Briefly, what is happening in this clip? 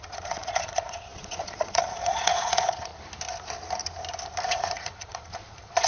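Thin anchor-light wires being pulled through a plastic mount.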